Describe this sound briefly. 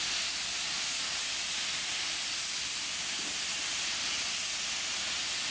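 Sandblasting nozzle blasting abrasive onto concrete: a steady, high hiss of compressed air and sand.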